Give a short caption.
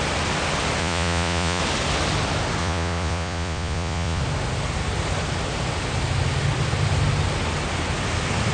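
Ocean surf breaking and washing up the beach: a steady rushing hiss that swells a little now and then.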